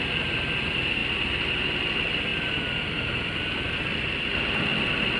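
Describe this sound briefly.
Boat engine idling with a steady hum.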